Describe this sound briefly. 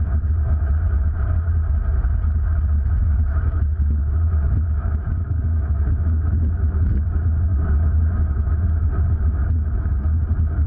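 Steady wind rumble and road noise on a moving, low-mounted action camera travelling along a street, with no sudden events.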